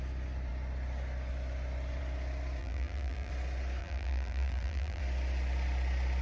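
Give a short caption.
Mitsubishi L200 pickup's diesel engine idling steadily with a low, even hum.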